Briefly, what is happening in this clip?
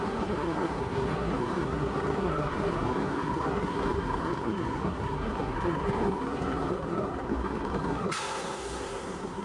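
Small diesel shunting locomotive's engine running steadily as it travels along the line, with the rumble of its wheels on the rails.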